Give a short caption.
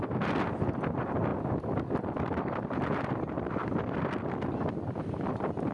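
Wind buffeting a phone microphone on the open top deck of a moving tour bus: a loud, steady rush with flickering gusts, with the bus's running noise underneath.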